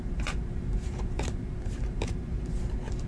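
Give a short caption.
2018 Donruss football trading cards being slid off a hand-held stack one at a time: a faint papery swishing of card stock, broken by a few sharp snaps of card edges.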